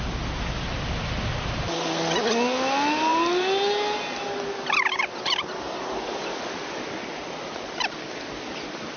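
Steady rush of a rainforest creek's flowing water. A low rumble cuts off about one and a half seconds in. A held pitched tone then rises and levels off for a few seconds, and a few sharp short sounds come near the middle.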